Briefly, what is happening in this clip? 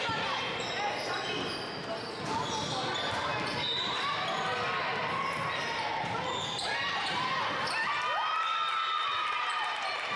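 Indoor volleyball play in a gym: the ball being struck and hitting the floor, players calling to each other and spectators talking, all echoing in the large hall. Short high squeaks or whistle tones come several times.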